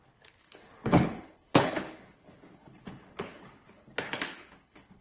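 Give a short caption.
Hard plastic clunks, clicks and knocks of Milwaukee Packout cases and vacuum parts being opened, handled and latched, coming irregularly.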